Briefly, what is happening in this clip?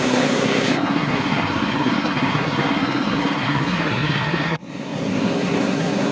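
Wood-Mizer LX55 portable band sawmill running steadily as its band blade saws through a tulip poplar log.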